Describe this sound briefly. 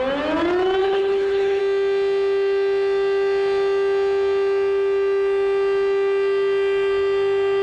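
Rooftop siren with a cluster of horns sounding the French national alert signal, which calls people to shelter indoors.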